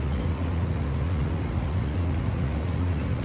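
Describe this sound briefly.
A steady low droning hum, starting after a moment of silence, with a few faint clicks over it.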